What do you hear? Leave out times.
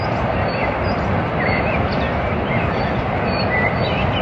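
Wild birds chirping and calling over a steady rushing outdoor background.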